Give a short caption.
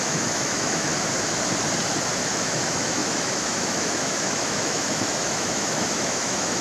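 River in flood: fast, turbulent muddy floodwater rushing past, a steady, even rushing noise with no change throughout.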